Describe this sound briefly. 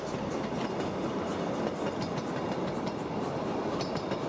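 Small 1910 Krauss narrow-gauge steam locomotive pulling a freight train away, its steam exhaust chuffing with a hiss of steam from the cylinders.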